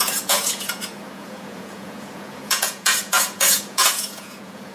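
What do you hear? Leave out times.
A metal spoon clinking and scraping against a metal serving platter and a porcelain plate as food is spooned out.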